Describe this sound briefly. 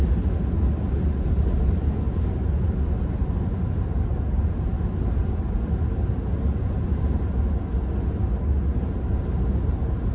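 Tyre and road noise heard inside a Tesla Model 3 Performance's cabin at about 65 mph on the freeway: a steady low rumble with no engine sound.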